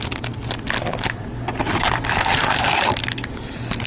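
Foil wrappers of trading-card jumbo packs crinkling as the packs are handled and stacked, with many small crackles and light taps. The crinkling is loudest and densest from about two to three seconds in.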